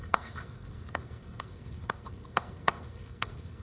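Chalk writing on a chalkboard: a string of sharp, irregular taps and light scratches as the letters are formed, about six distinct clicks in four seconds.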